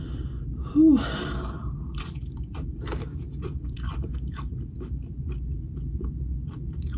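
Close-up chewing of tortilla chips from nachos: a run of crisp, irregular crunches and crackles. A breathy "whew" exhale about half a second in is the loudest moment.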